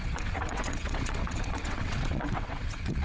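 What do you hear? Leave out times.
Mountain bike rolling fast down a dirt singletrack, with wind buffeting the helmet-mounted microphone in a steady low rumble. Throughout, the tyres and bike frame clatter and knock over roots and rocks in quick irregular raps.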